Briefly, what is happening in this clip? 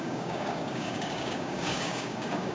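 CSX freight train of autorack cars rolling past: a steady rolling noise of steel wheels on the rails, with a few sharper clicks along the way.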